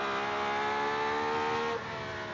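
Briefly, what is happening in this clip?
Onboard recording of a Ferrari 3-litre V12 Formula One engine at racing speed. The revs climb steadily in each gear and fall sharply at every gear change.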